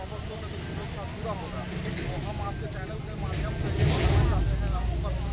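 Men talking in an outdoor crowd over a steady low rumble. The rumble grows louder, with a hiss, about three and a half seconds in and eases near the end.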